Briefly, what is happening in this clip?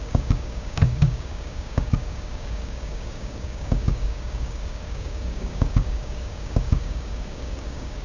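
Computer mouse clicks, about a dozen short sharp clicks at irregular intervals, over a steady faint hiss and hum.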